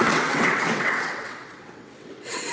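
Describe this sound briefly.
Applause from members in a parliamentary chamber.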